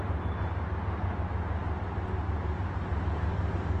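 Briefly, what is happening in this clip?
Amtrak passenger train led by a GE Genesis locomotive approaching and passing close by, a steady low rumble of locomotive and wheels on rails.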